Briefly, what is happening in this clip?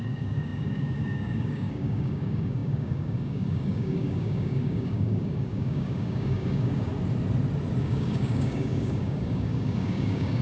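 Stadler KISS (ESh2 Eurasia) double-deck electric train pulling out of the station and running past.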